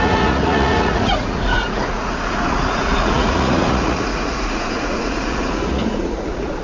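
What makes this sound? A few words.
vehicle horn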